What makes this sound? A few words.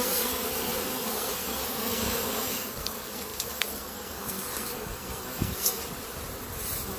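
honeybees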